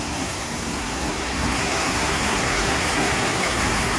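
Steady rushing of falling water from a waterfall, growing slightly louder about halfway through.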